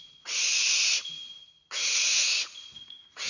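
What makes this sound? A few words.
owl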